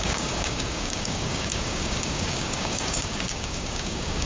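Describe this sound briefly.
Paper diploma burning on a grill grate: fire crackling with scattered, irregular sharp pops over a steady hiss.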